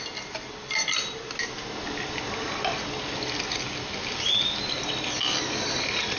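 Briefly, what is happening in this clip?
Lime halves being squeezed in a hand-held citrus press over a food processor bowl.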